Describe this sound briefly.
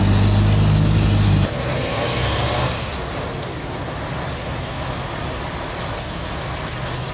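Toyota 3.5-tonne forklift engine working hard under the weight of a heavy log.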